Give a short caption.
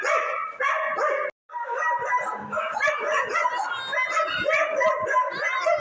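Several kennelled shelter dogs barking and yipping at once, a continuous overlapping chorus.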